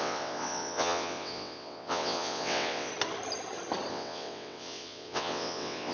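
Badminton rally: rackets striking the shuttlecock about seven times, roughly once a second, each hit a sharp crack that rings on in a large hall.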